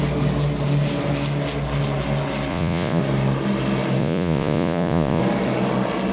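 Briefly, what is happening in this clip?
An Avro Lancaster bomber's four propeller engines drone steadily as it flies past.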